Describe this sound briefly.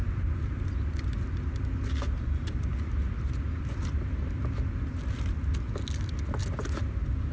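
Steady low rumble of wind buffeting the microphone, with scattered light clicks and ticks from a spinning reel as a jig is worked and reeled in.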